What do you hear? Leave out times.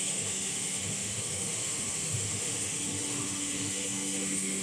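Facial tissue production line machinery (conveyors and packing machines) running: a steady mechanical hum with several constant tones over a high hiss, and a couple of light clicks.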